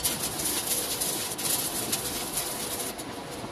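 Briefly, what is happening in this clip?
Electric arc welding on steel tube.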